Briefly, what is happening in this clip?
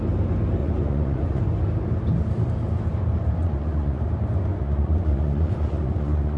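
Cabin noise of a New Flyer Xcelsior XD40 diesel city bus under way: the Cummins L9 inline-six diesel engine runs with a steady low drone over road noise.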